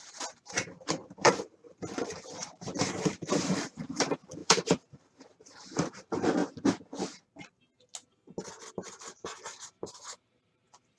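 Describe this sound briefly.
Packaging and cardboard being handled and rummaged through, in irregular rustling and scraping spells.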